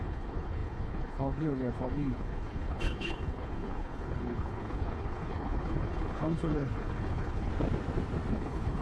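Steady rush of wind and engine and road noise heard from a motorcycle riding at highway speed among traffic, with a short vehicle horn toot about three seconds in.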